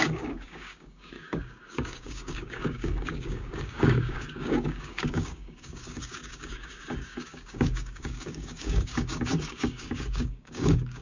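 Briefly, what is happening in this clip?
A keyboard's bare key plate is handled and washed in a tub of soapy water, with irregular knocks, clunks and splashes. After a short gap, a flex-shaft rotary tool with a small brush wheel scrubs plastic keycaps in the water.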